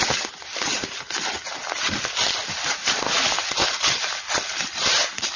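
Footsteps on dry leaves and twigs of a forest floor: a dense, irregular run of rustles and small snaps.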